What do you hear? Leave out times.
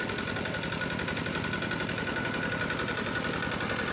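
Kubota two-wheel walking tractor's single-cylinder diesel engine running steadily under load while plowing through mud, growing louder as the machine comes closer.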